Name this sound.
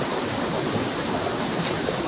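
stream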